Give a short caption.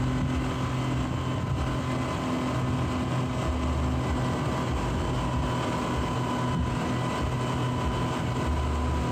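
Twin Honda 250 four-stroke V6 outboard motors running at high speed, a steady engine whine over the rush of water from the wake.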